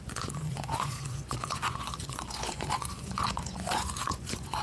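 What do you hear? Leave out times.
Thick purple slime squelching, popping and clicking as it is squeezed out of a plastic bottle and worked by hand.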